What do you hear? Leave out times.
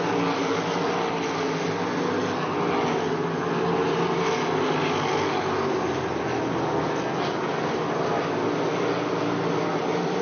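Several 305 sprint cars' small-block V8 engines running together on a dirt oval. It is a steady, loud mass of overlapping engine notes that waver up and down in pitch.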